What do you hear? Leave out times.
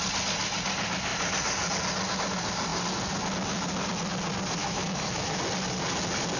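Norfolk & Western No. 475 steam locomotive and its passenger coaches rolling past close by, a loud steady rumble and clatter of running gear and wheels on rail.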